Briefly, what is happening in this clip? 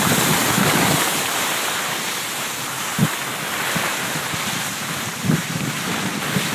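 Wind rushing over the microphone while skiing downhill, over the hiss of skis sliding on soft, heavy spring snow.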